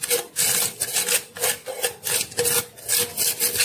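Fingers rubbing and pressing butter paper against the inside of an oiled stainless steel pot: irregular short scratchy rustles, several a second.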